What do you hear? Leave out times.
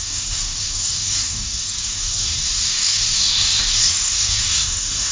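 Aerosol can of Tuff Stuff foam upholstery cleaner spraying onto a fabric seat cover: a soft hiss that swells in a few bursts as the can is swept across the seat.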